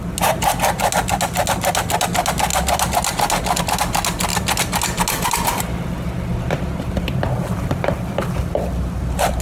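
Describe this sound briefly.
Stainless steel hand-held flour sifter clicking rapidly as it is worked, sifting wheat flour. Three runs of quick, even clicks with short pauses between them, and a few single taps in the pauses.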